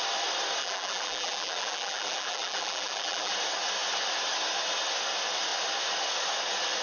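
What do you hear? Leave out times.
Hoover front-loading washing machine in its main wash, the drum tumbling a sudsy load with a steady rushing noise of motor and water.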